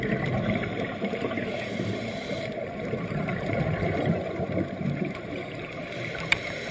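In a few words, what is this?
scuba bubbles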